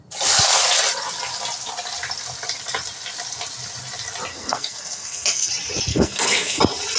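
Sliced onions dropped into hot oil in a steel kadhai, a loud sizzle that starts suddenly and slowly eases. About five seconds in, a metal spatula scrapes and knocks against the pan for a couple of seconds as they are stirred.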